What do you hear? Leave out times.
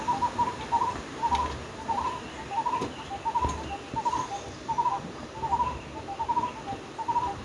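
An animal call in the background.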